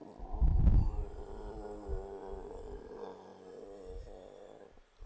Sound effects > Animals
A monster growling.
Creature, Growling, Monster